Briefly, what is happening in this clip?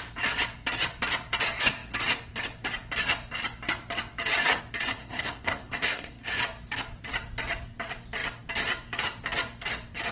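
Flat steel shovel used as a lawn edger.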